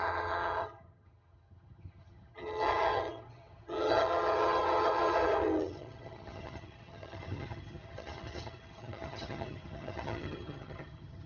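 Nathan Airchime K5LA five-chime horn on a Long Island Rail Road DE30AC diesel locomotive sounding for a grade crossing: three blasts, the last the longest, over the steady hum of the diesel engine. Then the bi-level passenger cars roll past with clickety-clack of wheels over the rail joints, fading near the end.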